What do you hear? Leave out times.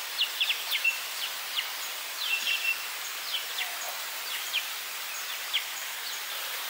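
Small birds chirping.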